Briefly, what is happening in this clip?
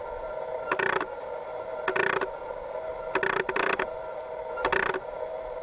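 A steady mechanical whine at several pitches.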